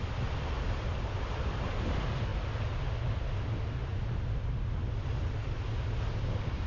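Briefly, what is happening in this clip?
Wind rumbling on the microphone over the steady rush of sea water and waves at the bow of a sailing brigantine under way.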